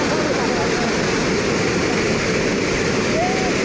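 Muddy floodwater rushing and churning through a breach in an earthen river embankment, a steady, loud rush of water with no let-up.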